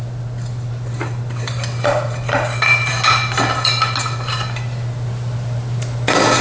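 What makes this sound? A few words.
metal parts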